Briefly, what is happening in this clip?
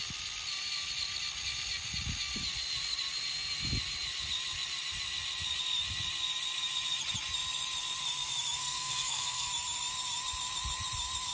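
Small electric motors and gearboxes of a radio-controlled model crawler tractor and its rotary super seeder whining as the seeder tills wet soil.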